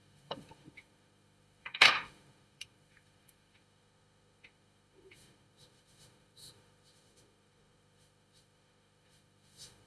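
Felt-tip marker writing on a paper chart pad: faint, scattered short strokes and taps, with one sharper, louder noise about two seconds in.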